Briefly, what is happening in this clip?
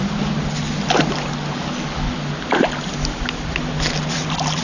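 Water splashing and sloshing as a hooked pike thrashes at the surface beside a kayak, with scattered sharp clicks and knocks over a steady low hum.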